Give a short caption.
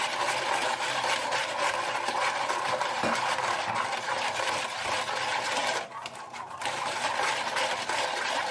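Wire hand whisk beating instant yeast and sugar into lukewarm water in a plastic tub, a fast steady rattle of the wires against the tub, with water poured in from a small steel saucepan; the yeast and sugar are being dissolved so the yeast can ferment.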